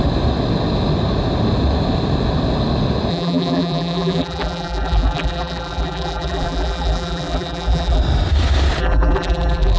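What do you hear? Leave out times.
Soto Windmaster canister stove being lit.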